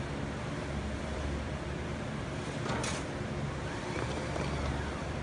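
Semi-automatic weighing and packing machine running with a steady low hum, and one sharp clack about two and a half seconds in.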